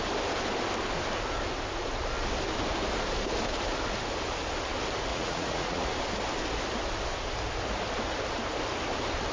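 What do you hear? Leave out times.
Small sea waves washing onto a beach.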